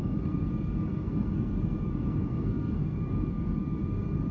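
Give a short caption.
Boeing 737-300 cabin noise in the climb after takeoff: a steady roar from the CFM56-3 engines and the airflow.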